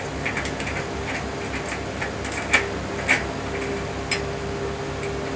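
Irregular light metallic clicks and ticks of cone spanners working the bearing cone and locknut on a bicycle's rear wheel axle, with the loudest two clicks about halfway through. The cone is being backed off because it was set so tight the axle would not spin.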